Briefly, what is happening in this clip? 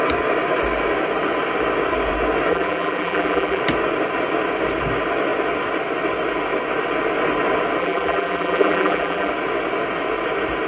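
Steady hiss of FM receiver noise from the loudspeaker of a Maxcom 6E UK FM CB transceiver. Its receive coils are being peaked for sensitivity against a weak signal-generator signal with the tone switched off.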